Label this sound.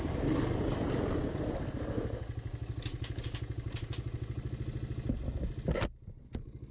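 ATV engine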